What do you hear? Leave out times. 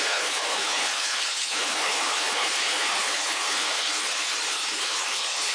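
Harris 43-2 oxy-acetylene cutting torch flame hissing loudly.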